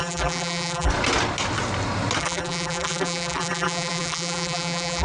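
Metal potato masher clicking and knocking against a stainless steel pot while mashing boiled potatoes with milk, in irregular strokes, with a louder knock about a second in and again near the end.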